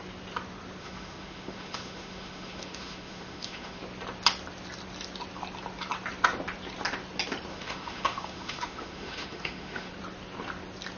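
Close-miked chewing and mouth sounds of a person eating: irregular wet clicks and smacks, a couple of them sharper, over a steady low hum.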